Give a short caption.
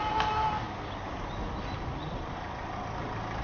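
Electric bike's motor whining steadily while riding, over a low rumble of wind and road noise.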